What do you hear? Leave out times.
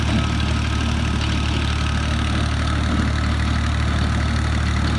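Tractor diesel engine running steadily at an even speed, loud and unchanging.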